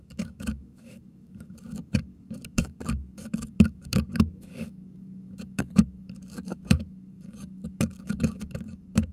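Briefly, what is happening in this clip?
Metal dental hook scraping and picking at the metal grille of a Blue Yeti microphone, prying out crushed meringue, heard right on the microphone.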